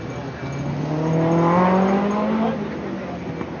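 Toyota MR2 Mk1's four-cylinder engine revving up under acceleration, its pitch climbing steadily for about two seconds before easing off.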